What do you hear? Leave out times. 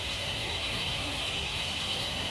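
Jet engines of a Boeing 747-400 freighter running as it taxis. A loud, steady high whine sits over a low hum.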